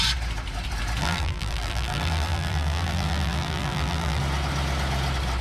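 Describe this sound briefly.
Hot-rod V8 engine starting.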